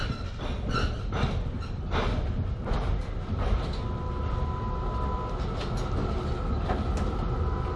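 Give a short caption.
Tram running along street track, heard from inside: a steady low rumble with a steady whine.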